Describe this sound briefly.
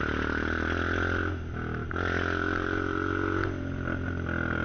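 Quad bike (ATV) engine running under way on a dirt trail, its pitch rising and falling as the throttle changes, with knocks and rattles from the bumps.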